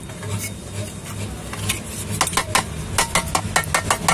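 A quick run of sharp plastic clicks and taps, about six a second, starting a little past halfway, from a photocopier cooling fan that has been taken out and is being handled. The fan is clogged with hardened toner that makes it turn stiffly. A low steady hum runs underneath.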